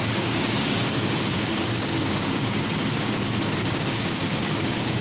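Steady rushing air noise inside a glider's cockpit in flight, with air streaming past the canopy.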